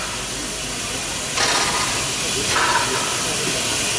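Steam locomotive's steam-driven air pump (brake compressor) working, a steady steam hiss broken by two exhaust puffs about a second apart.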